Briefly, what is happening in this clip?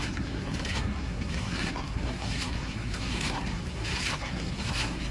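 Water splashing and sloshing in quick, irregular bursts as a hand fishing net is worked through shallow, weedy water, over a steady low rumble.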